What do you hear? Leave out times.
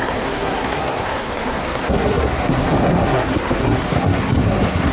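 Steady rain falling on an umbrella canopy.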